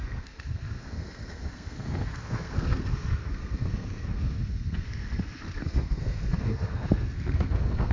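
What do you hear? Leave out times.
Wind buffeting the microphone over the rumble and clatter of a mountain bike rolling down a dirt trail, with frequent small knocks and rattles.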